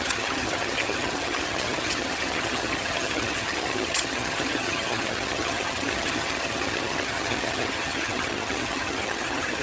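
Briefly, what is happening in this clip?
Shallow rocky stream running over stones.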